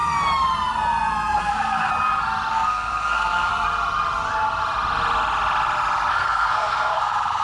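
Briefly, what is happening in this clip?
Several fire truck sirens sounding at once as the trucks drive past, their slow rising-and-falling wails overlapping.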